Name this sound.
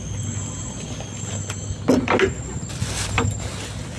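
inflatable boat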